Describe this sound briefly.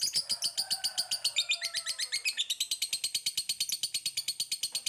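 Fischer's lovebird giving a long ngekek.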